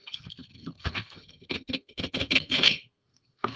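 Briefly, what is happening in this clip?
Rusty steel parts of a 30-bore pistol scraping, clinking and knocking as it is handled and taken apart by hand.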